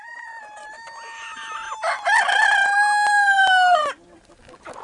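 Rooster crowing: a long drawn-out crow that grows louder about two seconds in and breaks off with a falling note about four seconds in. Another crow begins near the end.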